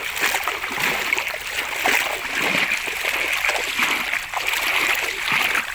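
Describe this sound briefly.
Feet wading through shallow floodwater, splashing and sloshing continuously with each irregular step.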